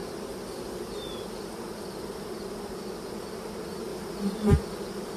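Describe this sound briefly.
A colony of honey bees buzzing around an open hive in a steady, dense hum. A few dull knocks sound over it.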